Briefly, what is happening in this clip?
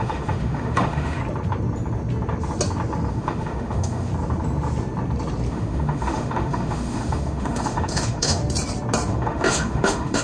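A spoon scraping granulated sugar out of a stainless steel mixing bowl into a stockpot of juice, with stirring.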